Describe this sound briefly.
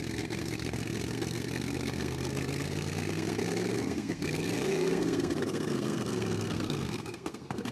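Sauber-Mercedes C9's twin-turbo V8 revved up and down by the throttle several times in the first two-thirds.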